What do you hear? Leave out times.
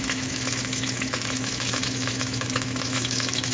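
Palm oil crackling and sizzling in a hot nonstick pot, with a spoon stirring and clicking against the pot.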